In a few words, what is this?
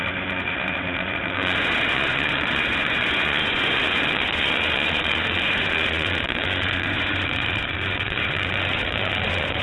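dirt bike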